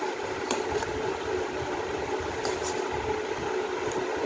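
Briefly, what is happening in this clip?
Steady mechanical hum with an uneven low rumble of moving air, like a running electric fan, and a few light clinks of a spoon against a plate as she eats.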